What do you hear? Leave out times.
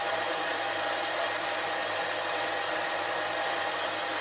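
Mini lathe running, its motor and gearing giving a steady whine while a tool turns the outside of a cast iron cylinder sleeve.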